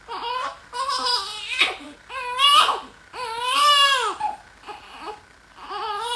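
A young baby crying off-camera in a string of short, high-pitched wails, about seven in a row, the loudest and longest about three seconds in.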